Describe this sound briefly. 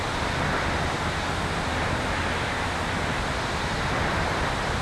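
Steady rush of airflow buffeting the microphone of a camera mounted on the tail of an electric Sonex Xenos airplane in cruise flight, with a low steady hum underneath from the electric motor and propeller.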